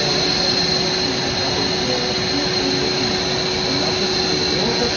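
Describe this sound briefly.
Plastic chain-wrapping extrusion line running steadily: a continuous machine hum with a steady high whine over it.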